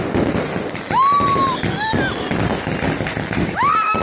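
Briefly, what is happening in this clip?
Aerial fireworks going off in a dense run of bangs and crackling, with shrill descending whistles in two spells.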